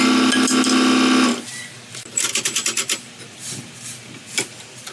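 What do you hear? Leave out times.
Ryobi 405 mm scroll saw running with a steady hum as it cuts a wooden board.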